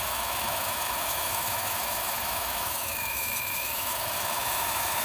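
Corded electric drill running steadily, its bit turning in a plastic bottle cap, with a short higher whine a little past halfway.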